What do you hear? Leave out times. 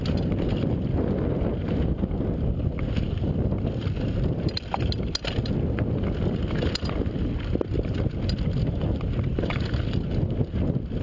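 Mountain bike ridden along a bumpy dirt trail, heard from a camera mounted on the rider: a steady loud rumble of wind and tyres, with frequent rattles and knocks from the bike over the rough ground.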